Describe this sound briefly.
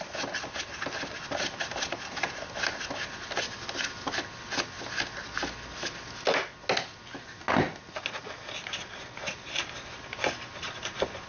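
T15 Torx screwdriver turned by hand, backing screws out of a Jura espresso machine's metal side panel: a run of irregular small clicks and scrapes.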